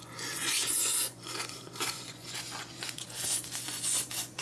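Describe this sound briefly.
Wooden spoon scraping and knocking against a large stainless steel mixing bowl as bibimbap is stirred and scooped.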